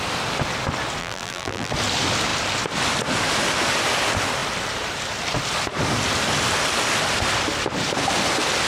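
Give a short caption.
Fireworks shells bursting with many sharp bangs and crackles at irregular spacing, over a steady rushing noise.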